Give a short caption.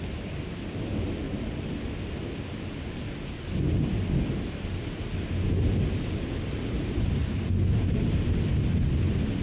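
Thunder rumbling and rolling.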